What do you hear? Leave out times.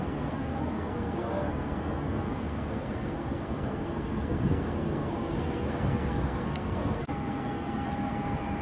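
Jet airliner engines at an airport.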